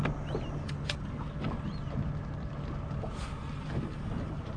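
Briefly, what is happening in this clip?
Boat engine running with a steady low hum, with scattered knocks and clicks over it.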